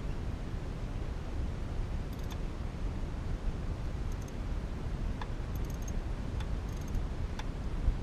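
Small socket ratchet worked by hand, giving a few scattered faint clicks over a steady low hiss.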